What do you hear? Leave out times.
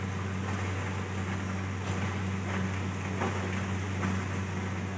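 Steady low hum of sugar factory machinery and tractor engines in the cane yard, with scattered knocks and clatter.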